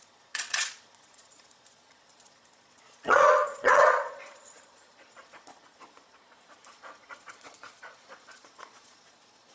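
A dog barks twice in quick succession, loud and sharp, about three seconds in. In scent work this is her alert that she is on the odour. Two short breathy sounds come about half a second in, and faint quick soft sounds follow the barks.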